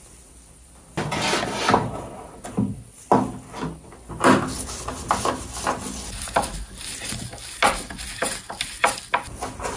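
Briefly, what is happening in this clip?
Handling noise as a larger BLDC motor is fitted into its bracket and screwed down with a screwdriver: irregular clicks, knocks and rubbing.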